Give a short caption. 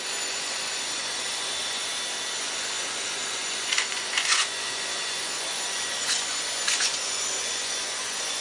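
Cordless stick vacuum running on carpet with a steady motor whine, broken several times by short bursts of sharp rattling clicks as hard debris is drawn into the floor head.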